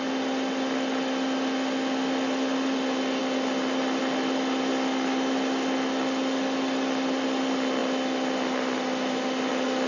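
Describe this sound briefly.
Cessna 172 engine and propeller droning steadily inside the cabin, with a rush of air noise.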